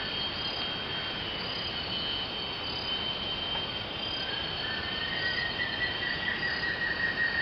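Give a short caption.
Forest ambience: a steady high insect drone.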